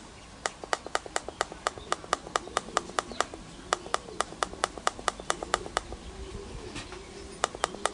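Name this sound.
clock button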